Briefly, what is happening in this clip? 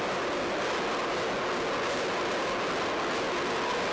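A Nimitz-class aircraft carrier's heavy steel anchor chain running out at high speed, a loud, steady, continuous clattering rush that does not let up.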